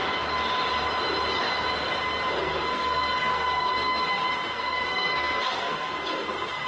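Norfolk Southern freight train moving slowly while switching, a steady high whine over its rumble. Low, rhythmic bumping sounds along with it and fades out about five seconds in.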